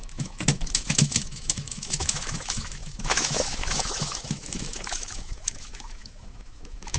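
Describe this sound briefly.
Irregular knocks and clatter on the deck of a fishing boat, over a low steady rumble, with water sloshing against the hull.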